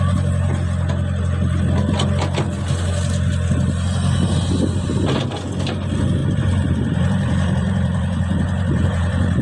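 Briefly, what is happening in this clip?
Caterpillar E70B excavator's diesel engine running steadily under load as the machine digs and moves wet mud, with a few scattered knocks.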